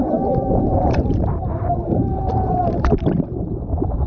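Children and adults screaming and wailing in distress in a small boat at sea, over a heavy rumble of wind and sea. A few sharp hits come about a second in and near three seconds.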